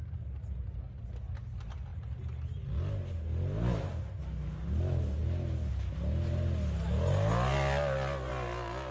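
Off-road race vehicle's engine revving up and down several times, then climbing in pitch and holding a high, wavering note at high revs. The sound cuts off suddenly near the end.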